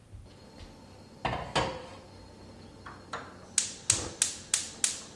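Gas hob's electric spark igniter clicking five times, about three clicks a second, until the burner under the enamel kettle lights. Two knocks on the hob come a couple of seconds before.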